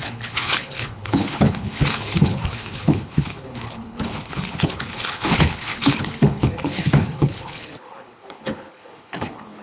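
Plastic bin liner crinkling, with repeated clicks and knocks of a plastic trash can's rim being pressed down over the bag; it settles down to a few clicks near the end.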